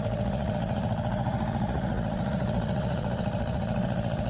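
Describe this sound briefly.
Fishing boat's diesel engine running steadily: an even low chugging with a steady tone above it, unchanged throughout.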